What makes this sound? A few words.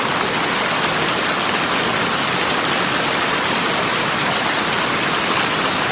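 waterfall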